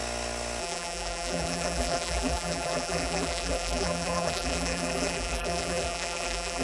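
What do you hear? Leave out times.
Regin electric pump running steadily as it pumps air into a combi boiler's expansion vessel, recharging a vessel whose air charge had gone flat.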